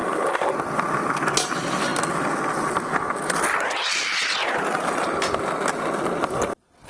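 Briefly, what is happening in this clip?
Skateboard wheels rolling on rough asphalt: a steady loud rolling noise broken by sharp clacks of the board.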